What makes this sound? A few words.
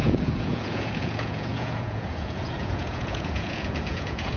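locomotive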